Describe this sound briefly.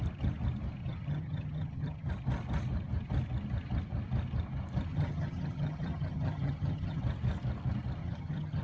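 Long-tail boat engine running steadily at cruising speed, heard close up from aboard the wooden boat as an even, fast pulsing throb.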